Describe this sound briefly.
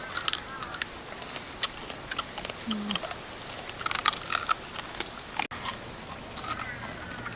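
Cooked crab shells cracking and crunching as they are bitten and chewed, in irregular sharp cracks.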